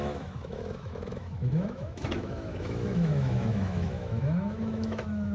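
Dirt bike engine revving up and down several times under throttle as the rider works across a wooden plank obstacle, the revs held high for about a second near the end, with a couple of short knocks.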